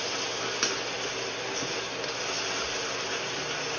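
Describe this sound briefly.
Crushed garlic and black pepper sizzling in hot oil in a small saucepan, a steady hiss that eases slightly, while metal tongs stir and click against the pot a few times.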